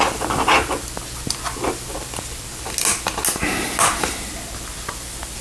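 Small plastic Lego pieces clicking and snapping as they are pressed onto a brick assembly: scattered sharp clicks, the clearest a few between about three and four seconds in, over a steady low hum.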